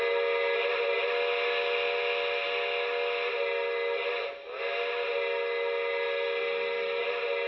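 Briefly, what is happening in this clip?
Steam locomotive chime whistle, several tones sounding together, blown over and over in long and short blasts with brief breaks between them; each blast slides up in pitch as it opens.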